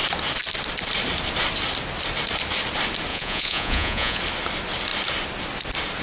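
Rubber cement being dabbed and spread from the tube's nozzle onto a rubber repair patch: an irregular scatter of light clicks and ticks.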